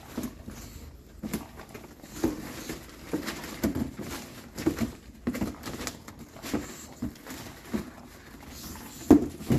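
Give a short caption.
A teething English bulldog puppy chewing and pushing a cardboard egg box around on the floor: irregular cardboard scrapes and knocks with newspaper rustling, and short grunts from the dog.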